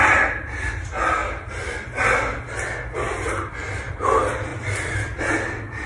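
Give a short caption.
A man breathing hard.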